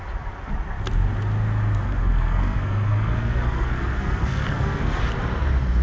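Car engine running with road noise, heard from a moving car; the engine hum strengthens about a second in. A sharp click of handling noise near the end.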